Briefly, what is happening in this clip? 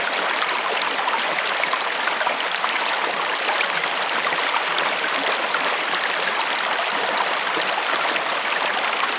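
Running water, a stream flowing steadily with fine trickling, as a continuous ambient bed.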